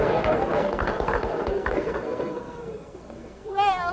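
Voices with many sharp taps, fading away over the first three seconds or so, then a short wavering note near the end.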